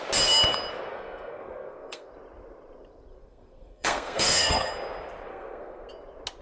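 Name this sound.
rifle and steel target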